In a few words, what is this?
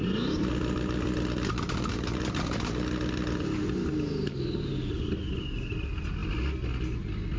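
car engine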